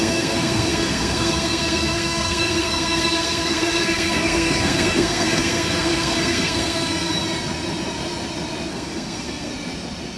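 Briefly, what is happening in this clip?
Loaded covered hopper cars of a freight grain train rolling past at close range: a steady rumble and clatter of steel wheels on the rails.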